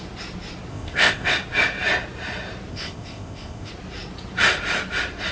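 A woman breathing in short, sharp puffs in two runs of several quick breaths each, one a little after a second in and one near the end. This is the patterned breathing of the Pilates hundreds, several counted breaths in and then several out while the arms pump.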